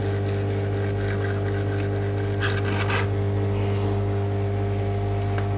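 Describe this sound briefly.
Hot-air rework station blowing with a steady hum while it heats a small surface-mount chip to desolder it, here the faulty gamma IC being removed from an LCD TV's control board.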